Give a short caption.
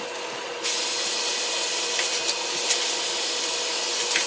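Canon MAXIFY GX4020 inkjet all-in-one's automatic document feeder running a scan. Its motor gives a steady whir and the paper rubs as the sheets are drawn through, with a few small clicks.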